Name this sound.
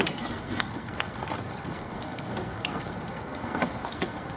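kick scooter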